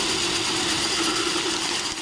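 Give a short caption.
Milling machine running steadily with a small end mill cutting an arc slot in quarter-inch aluminium plate.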